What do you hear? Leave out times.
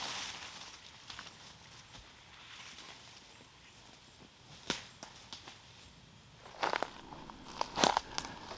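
Footsteps pushing through ferns and dead brush on a forest floor: leaves and branches rustling against the body.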